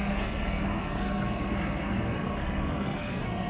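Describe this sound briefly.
A Keihan 2200 series electric train stands at the platform with a steady hum from its on-board machinery.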